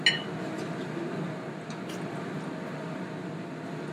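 Steady hum of restaurant kitchen ventilation, with one sharp ringing clink of a metal fork against a china plate about a third of a second in, then a few faint clicks.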